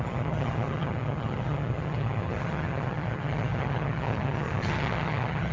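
Ice hockey rink ambience during a game: a steady low hum under a constant hiss, with a louder hissing scrape about four and a half seconds in.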